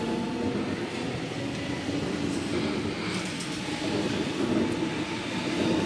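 Sydney Trains Waratah Series 2 double-deck electric train pulling out of the platform and passing close by: a steady rumble of the cars and wheels, with a few faint clicks.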